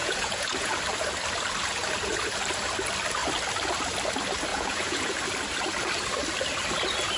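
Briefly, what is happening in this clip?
Shallow creek water running and trickling steadily around and into a small stainless-steel sluice box.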